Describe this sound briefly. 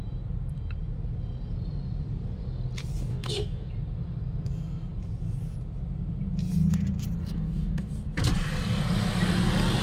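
Car engine idling, heard as a low steady rumble from inside the cabin.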